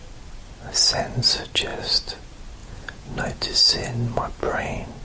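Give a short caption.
A man whispering close to the microphone in slow, breathy phrases.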